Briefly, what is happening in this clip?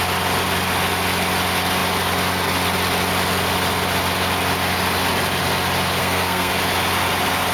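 Laser 230 aerobatic monoplane's piston engine and propeller droning steadily in flight.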